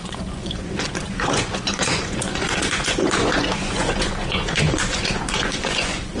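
Close-miked chewing of a wine gum, the firm gummy candy worked in the mouth as an irregular run of short clicks and smacks.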